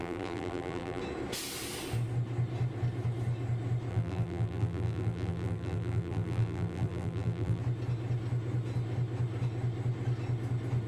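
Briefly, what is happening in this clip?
Cab noise of an EMD FP7 diesel locomotive under way: its 16-cylinder EMD 567 diesel engine runs steadily along with running and track noise.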